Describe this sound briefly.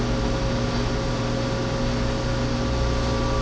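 A steady hum made of several held tones over low, even room noise.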